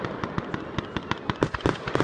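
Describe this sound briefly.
Large fireworks display.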